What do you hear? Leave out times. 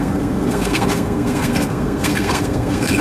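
Sharp kitchen knife slicing a seaweed-wrapped rice roll into rounds: a crisp cut through the seaweed and a light knock on the wooden cutting board with each slice, about a dozen slices in quick, uneven succession.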